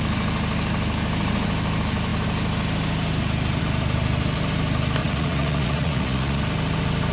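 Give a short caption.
Volvo 940 Turbo's four-cylinder engine idling steadily on an added CDI ignition module triggered by the factory ignition.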